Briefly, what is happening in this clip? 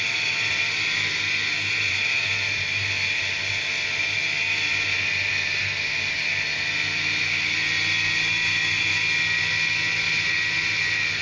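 Snowmobile running steadily at trail speed, heard from on the moving sled: an engine drone whose pitch wavers slightly as the throttle changes, under a steady high hiss of track and air.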